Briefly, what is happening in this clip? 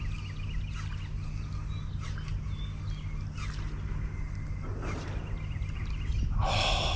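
Birds chirping and calling over a steady low hum.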